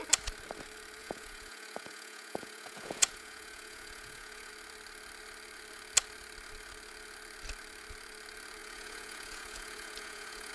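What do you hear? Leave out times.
Old-film style noise.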